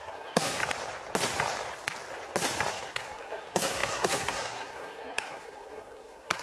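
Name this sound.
firework barrage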